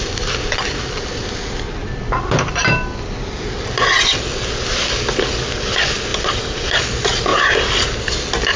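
Raw chicken pieces tipped into a stainless steel pot of barley and onions toasting in butter, then stirred with a spoon: irregular clinks and scrapes of the spoon and bowl against the pot, one clink ringing briefly a little over two seconds in, over a faint sizzle.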